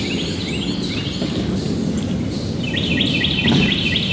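Songbirds singing over a low, steady background rush; about two and a half seconds in, a run of quick down-slurred notes starts, about five a second. A single sharp click about three seconds in.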